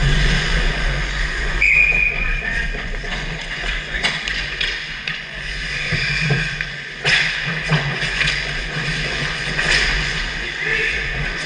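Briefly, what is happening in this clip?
Ice hockey play in a rink: scattered stick and puck clacks and skates on the ice over a steady hum.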